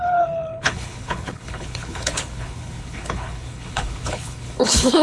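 A husky's drawn-out vocal call that slides slightly down in pitch, lasting about a second. It is followed by a few seconds of scattered light clicks and taps over a low hum. Near the end comes a loud, wavering, pitched call.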